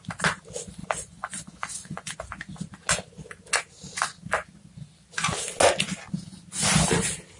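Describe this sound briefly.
Plastic housing of a handheld vacuum cleaner being handled and its self-tapping screws driven back in with a hand screwdriver: irregular small clicks and taps, with a few short scraping rustles in the later part.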